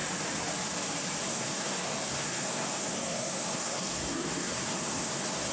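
Indistinct crowd chatter in a large exhibition hall over a steady background hiss, with no distinct mechanical sound standing out.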